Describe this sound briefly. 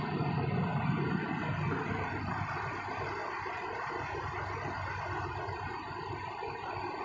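A heavy vehicle's engine running steadily.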